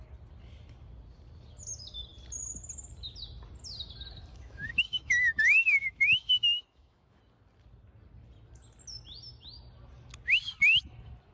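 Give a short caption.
European robin singing.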